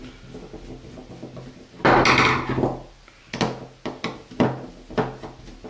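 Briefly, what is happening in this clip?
Screwdriver backing small screws out of an airsoft gearbox's metal shell, with the screws set down one by one on a wooden tabletop.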